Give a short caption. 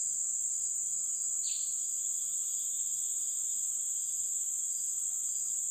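Steady, high-pitched drone of insects, with a fainter pulsing call repeating at an even pace.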